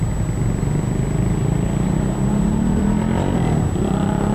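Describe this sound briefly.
Steady low rumble of outdoor town traffic.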